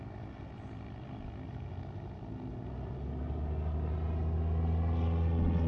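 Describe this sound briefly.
A propeller aircraft flying past.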